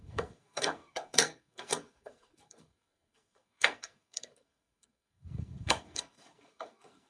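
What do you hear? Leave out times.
Screwdriver tip clicking and scraping against a PC power supply's small slide switch for selecting 115 or 230 V, and its steel case, as the switch is pushed over to the 115 V setting. A string of sharp clicks, with two brief low bumps from the unit being handled.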